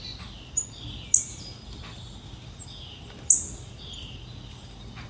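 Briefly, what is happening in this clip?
Wild songbirds calling.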